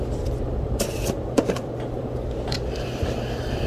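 Light handling and scraping sounds with a few small clicks, as a tub of soft shave soap is opened and worked by hand, over a low steady hum.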